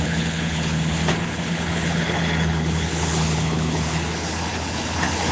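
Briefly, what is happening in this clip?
Bobcat S300 skid steer's diesel engine running steadily at working throttle.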